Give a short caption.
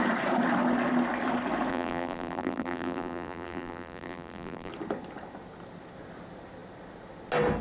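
Hot liquid soap and soda-crystal solution poured from a stainless steel pot into a plastic bucket of warm water.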